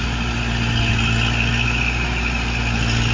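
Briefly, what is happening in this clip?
Kubota MU4501 tractor's four-cylinder diesel engine running steadily as it pulls a rotavator through flooded paddy mud.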